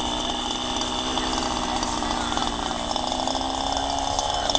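Spec racer race car engine running steadily, its pitch rising slightly near the end.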